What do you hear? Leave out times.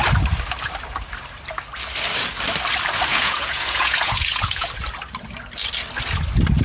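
Muddy drain water splashing and sloshing as tangled branches are dragged through it by hand, over a steady trickle of water.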